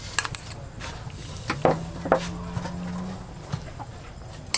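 A metal spoon scraping and clinking against a bowl and a wok as seasoning paste is knocked into the pan, a few sharp clinks in all. A steady low hum sounds underneath for a second or two in the middle.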